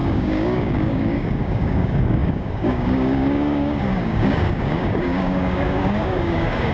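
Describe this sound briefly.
Suzuki motocross bike's engine under hard riding, heard from the rider's helmet camera: the revs climb and drop again and again as the throttle is worked and gears change, over steady wind and track noise.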